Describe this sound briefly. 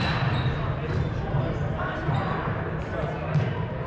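Players' voices calling out and echoing around a large gym, with scattered footfalls and sharp thuds on the hardwood court as they run.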